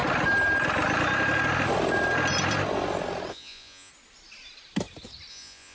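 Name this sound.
tractor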